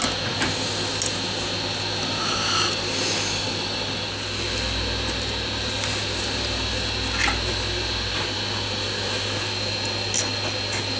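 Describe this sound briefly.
Scattered small clicks and taps as gloved fingers and a plastic pry tool work the flex-cable connectors on a smartphone's mainboard, over a steady low hum.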